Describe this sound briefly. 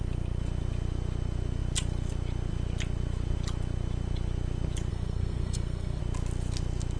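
A person eating close to the microphone: chewing, with scattered short clicks and crackles from the food and fork, over a steady low hum.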